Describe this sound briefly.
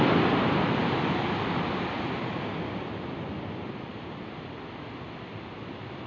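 Surf breaking on a sandy beach.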